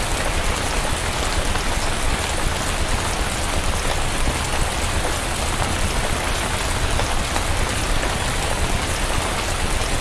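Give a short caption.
Steady rain falling: an even hiss with no single drops or other sounds standing out.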